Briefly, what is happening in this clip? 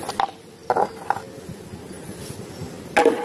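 Mud-coated plastic toy animals being picked up and handled on a tray: scattered short knocks and clacks of plastic on plastic, about half a dozen.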